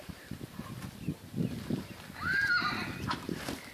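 Ridden horse's hooves thudding on grass in an uneven run of soft low beats, with a short rising-and-falling call about halfway through.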